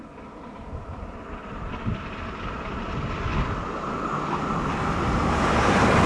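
A modern passenger multiple-unit train on diesel traction approaching at speed on a main line, its engine and wheel-on-rail noise growing steadily louder as it nears.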